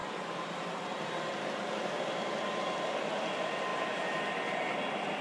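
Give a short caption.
Model train running on the layout: a steady whir and rumble of its motors and wheels on the track, slowly growing louder as it passes close by.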